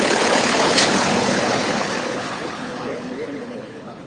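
Road traffic noise from passing vehicles, fading out steadily, with one brief click about a second in.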